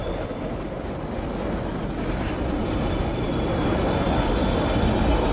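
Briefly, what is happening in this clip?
Empty covered hopper wagons of a freight train rolling past close by: steady rumble and clatter of steel wheels on the rails.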